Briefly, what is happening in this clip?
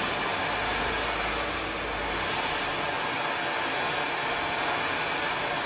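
Ground firework fountain spraying a column of sparks.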